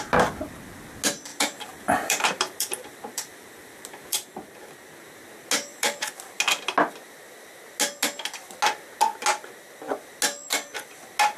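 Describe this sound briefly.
Torque wrench clicking in short runs, many times over, as bolts on a motorcycle engine's cylinder head are tightened to 21 Nm.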